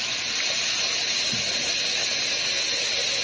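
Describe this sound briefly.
Bathroom sink tap running steadily, an even hiss of water.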